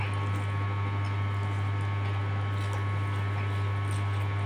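Steady low electrical mains hum, with faint soft mouth sounds of eating noodles by hand.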